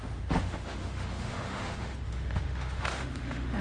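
Rustling and handling noise of plastic-wrapped packages and paper bags being unpacked, with a few faint clicks, over a steady low hum.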